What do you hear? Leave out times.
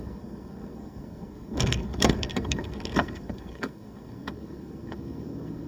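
Car driving, heard from inside the cabin: steady road and engine noise.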